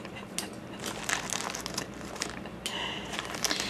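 Clear plastic zip bag crinkling as a hand rummages in it for dried rose hips: faint, irregular rustles and small clicks.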